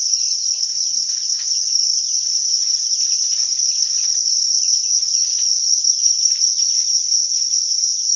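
A dense chorus of farmed crickets chirping together in one unbroken, high-pitched trill, with light scratchy rustles mixed in.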